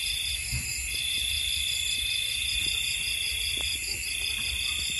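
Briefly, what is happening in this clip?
Night insect chorus.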